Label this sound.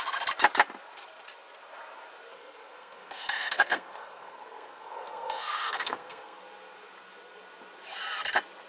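power drill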